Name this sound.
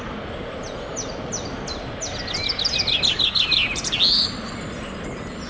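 bird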